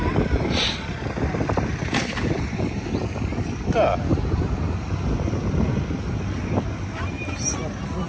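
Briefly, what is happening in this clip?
Wind buffeting the microphone.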